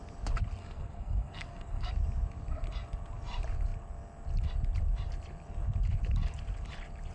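Wind gusting on the microphone as a low rumble that swells and fades, with scattered short, high chirps through it.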